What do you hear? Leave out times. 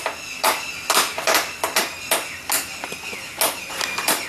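Hand screwdriver driving a screw into a heater's plastic side cover.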